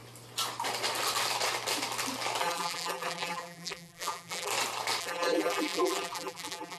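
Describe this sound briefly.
Close-up chewing and crunching of crunchy rolled tortilla chips (Mini Takis), a run of irregular short crackles and wet mouth sounds, over a faint steady low hum.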